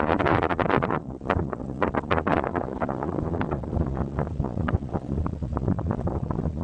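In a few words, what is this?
wind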